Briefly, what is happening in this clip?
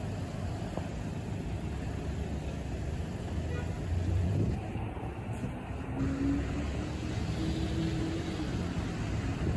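Street traffic: engines of passing trucks and cars with tyre noise, a steady low rumble.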